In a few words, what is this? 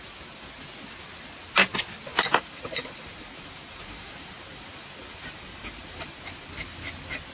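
sculpting tool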